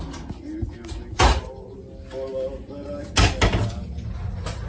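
Two sharp thumps about two seconds apart, with faint voices in the background.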